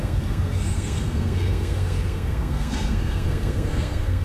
Le Chaudron, Colombelles, France - Le Chaudron
Reverb of "Le Chaudron", an old cooling tower, last trace of the SMN.
The Société Métallurgique de Normandie (Metallurgic Company of Normandy), or SMN was a steel mill in Caen (Colombelles), Normandy. It opened in 1912 and closed in 1993
Zoom H4 in the center of the tower, people inside scraping the ground, some wind, birds and bulldozer outside.